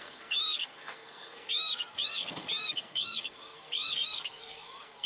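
Northern lapwings giving alarm calls as they mob an eagle threatening their nest: short calls that rise and fall in pitch, repeated in quick clusters of one to three.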